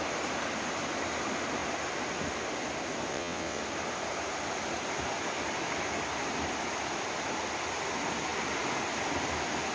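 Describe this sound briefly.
Steady rushing hiss of creek water running over rocks.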